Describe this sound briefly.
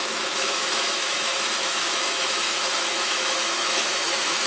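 Battery-powered Thomas & Friends Percy toy engine running along plastic track: a steady whirr of its small electric motor and gears, with its wheels rattling over the plastic. A few sharp plastic clicks and clacks cut in.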